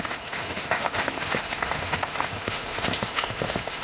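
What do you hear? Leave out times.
Hooves of several horses galloping across pasture turf: an irregular run of short thuds and knocks.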